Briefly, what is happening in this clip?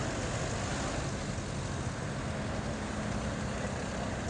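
Vintage tractors and classic cars passing slowly at close range, their engines running in a steady mix.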